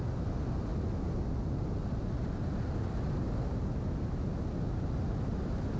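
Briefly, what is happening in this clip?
Airflow rushing over a camera mounted on a Piper Cherokee's stabilator, with the light aircraft's engine and propeller under it: a loud, steady noise with no change.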